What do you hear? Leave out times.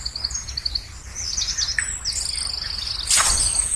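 Several songbirds singing and chirping, with quick trills and repeated high notes.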